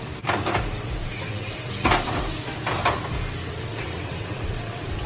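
Potato chunks deep-frying in hot oil in a wok: a steady sizzle, with louder spells of crackling about half a second, two seconds and three seconds in.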